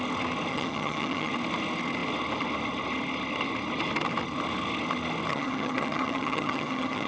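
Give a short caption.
Dune buggy engine running steadily while driving along a bumpy dirt track, with road and wind noise, heard from a camera mounted on the buggy's front.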